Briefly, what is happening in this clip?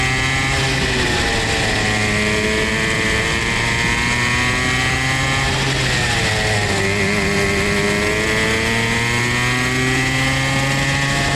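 Comer C50 50cc two-stroke kart engine running hard on track, its pitch dropping several times as it comes off the throttle and climbing again under acceleration.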